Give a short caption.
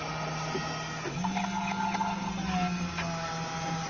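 A Chai Hai 4-flavour (4400-4SVM) chai vending machine running its rinse cycle. A pump hums steadily while water rushes through the machine and out of the dispenser spout.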